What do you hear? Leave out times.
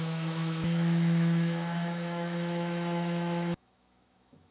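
Electric orbital sander running on a wooden panel: a steady motor hum under a grinding hiss.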